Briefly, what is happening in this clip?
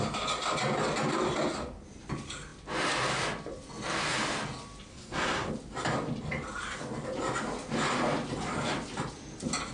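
A spoon stirring pancake batter in a glass bowl, scraping and clinking against the glass in uneven strokes, with a few sharper knocks.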